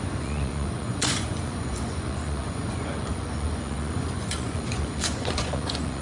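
A stick striking a hard surface once: one sharp smack about a second in, followed by a few lighter taps and clicks, over a steady low background rumble.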